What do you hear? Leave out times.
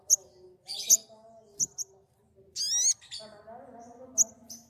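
Sunbirds calling.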